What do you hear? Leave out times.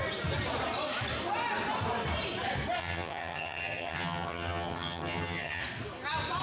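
A basketball being dribbled and bouncing on a hard gym floor in a large echoing hall, under continuous chatter and calls from players and spectators.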